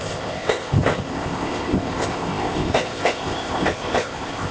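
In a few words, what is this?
electric train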